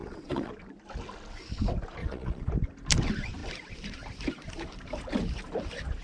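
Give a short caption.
Wind gusting over the microphone and small waves slapping against a small aluminium boat's hull, an uneven low rumble.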